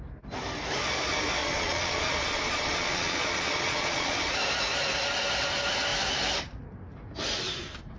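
Cordless drill with a hole saw running under load, cutting a large hole through the centre of a car's underbody panel. It runs steadily for about six seconds, stops suddenly, and gives one short burst about a second later.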